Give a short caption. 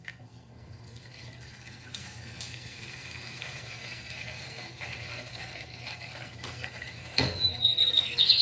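Dishes and pans clattering in a kitchen sink.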